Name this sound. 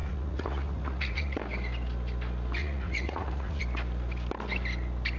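tennis ball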